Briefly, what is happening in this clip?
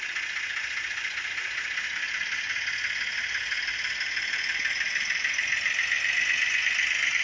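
M-tronic diesel sound card in a gauge 1 Märklin Köf model locomotive, playing a small diesel engine running through the model's small 8-ohm speaker.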